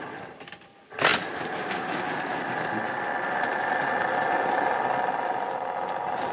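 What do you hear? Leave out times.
Model railway train of tank wagons and a diesel locomotive running past close by: a steady electric motor hum with the wheels clicking over rail joints, loudest as the locomotive draws level.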